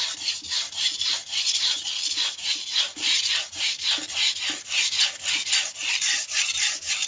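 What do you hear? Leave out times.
Chef's knife blade scraping back and forth across a whetstone.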